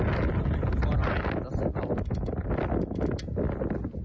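Wind buffeting the microphone, a heavy low rumble, with a few light clicks about two to three seconds in.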